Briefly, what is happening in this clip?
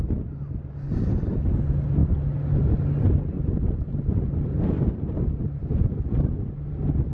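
Steady low drone of a car ferry's engines under way, with wind on the microphone and passengers' voices.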